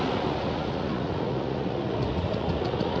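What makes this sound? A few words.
surf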